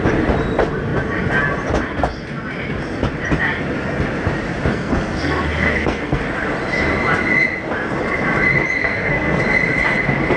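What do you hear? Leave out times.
Small electric train (an ex-Tokyo Ginza Line car) running along the track with wheel and rail noise.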